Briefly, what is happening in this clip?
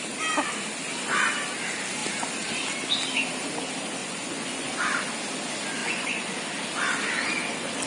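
Chickens foraging: a white chicken pecking at a half coconut shell on bare earth.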